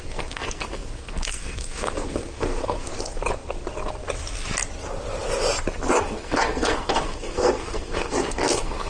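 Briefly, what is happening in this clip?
Close-miked chewing and biting with frequent crunches and sharp mouth clicks: a person eating rice, fried sausage and dried fish by hand.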